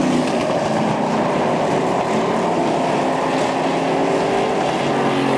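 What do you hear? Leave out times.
Several dirt-track super truck engines racing, their pitch repeatedly rising and falling as the trucks accelerate down the straights and lift for the turns.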